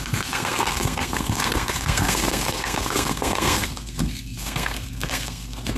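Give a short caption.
A padded bubble mailer being torn open and crinkled by hand.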